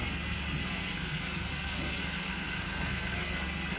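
A small car's engine idling steadily, an even low hum.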